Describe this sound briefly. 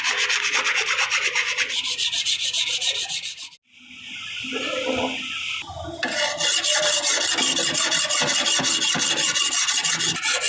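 Sandpaper being rubbed by hand over the rusty steel blade of old tin snips clamped in a vise, fast back-and-forth scraping strokes that scour the rust off. The rubbing comes in several runs with short breaks between them.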